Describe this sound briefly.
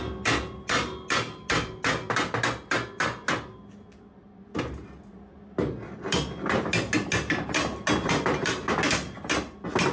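Hammer blows on a galvanized steel Unistrut channel frame, knocking the pieces together.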